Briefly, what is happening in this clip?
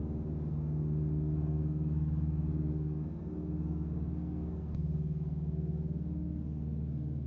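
Twin radial engines of a Beech 18 running steadily, a loud low drone heard from inside the aircraft.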